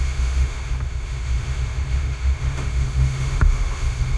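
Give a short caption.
The bow wave of a coastal cargo ship rushing and breaking as the bulbous bow cuts through open sea, under a heavy low rumble of wind on the microphone. A few brief sharp ticks stand out now and then.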